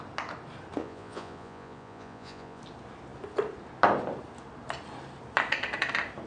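Lid of a small metal stain can being pried open: scattered sharp metallic clicks and taps as it is worked loose, the loudest about three and a half seconds in, then a quick run of clicks a little after six seconds.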